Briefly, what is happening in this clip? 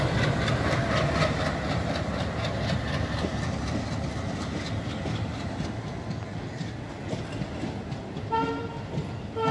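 WDM3A ALCO diesel locomotive's engine running as it pulls past, fading as the empty coaches follow, their wheels clicking steadily over the rail joints.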